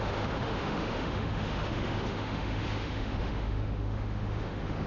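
Wind buffeting the microphone over the steady rush of sea water around a sailboat under way.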